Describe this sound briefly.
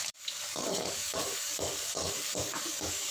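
Chopped garlic sizzling in hot sesame oil in a kadai.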